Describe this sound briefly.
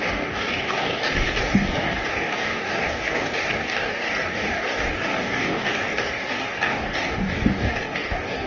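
Audience applauding steadily, many hands clapping at once.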